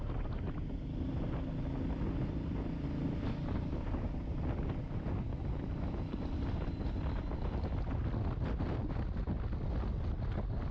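Wind buffeting the microphone of a moving motorcycle, with the engine running steadily underneath.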